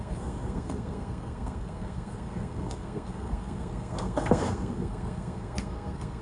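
Clear plastic protective film being peeled off a new black plastic Chevrolet bowtie emblem, with a louder crinkle about four seconds in and a few small clicks, over a steady background hum.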